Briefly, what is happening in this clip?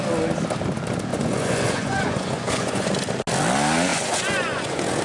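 Trial motorcycle engines revved in short bursts as the bikes climb and hop over obstacles, each rev swelling up and falling away, several times over.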